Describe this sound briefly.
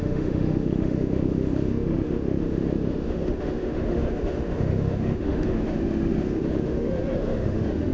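Motorcycle engine running steadily while riding.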